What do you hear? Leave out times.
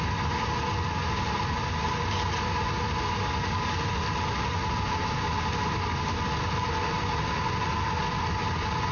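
Wet/dry shop vacuum rigged as the blower of a homemade drum furnace, running steadily with a constant motor whine over a low rumble as it forces air into the furnace.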